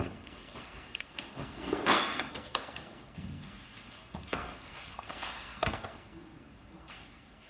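Paper drawing sheets and small objects being handled on a desk: rustling, with a handful of sharp knocks, the loudest about two and a half seconds in.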